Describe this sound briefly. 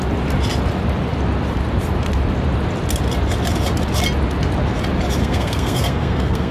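Small shells, cooked winkles and limpets, clinking and rattling against a stainless steel cup and a rock in scattered bursts, over a steady outdoor rumble.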